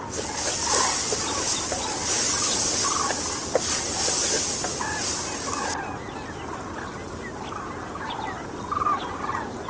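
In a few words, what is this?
sizzling food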